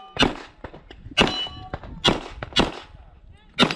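Handgun shots fired at steel targets: five shots spaced about half a second to a second apart, with steel plates ringing briefly after hits, at the start and again about one and a half seconds in.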